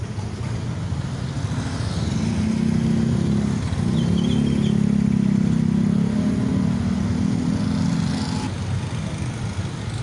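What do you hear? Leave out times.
Motorcycle and car traffic passing on a street, engines running.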